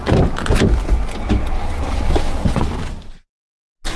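Car door handle pulled and the door unlatched and opened: two sharp clicks or knocks within the first second, then a fainter click near three seconds, before the sound cuts off suddenly.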